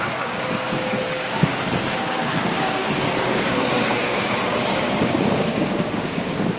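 Air ambulance helicopter flying overhead after take-off: a steady engine noise with a rapid rotor beat, a little louder about five seconds in and easing slightly near the end.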